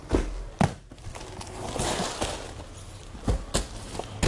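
Plastic-wrapped bedsheet packs being handled and set down while a carton is unpacked: several sharp knocks and thuds, with a crinkling rustle of plastic packaging about two seconds in.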